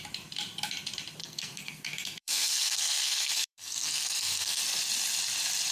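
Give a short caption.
Mustard and cumin seeds crackling in hot coconut oil in a non-stick pan.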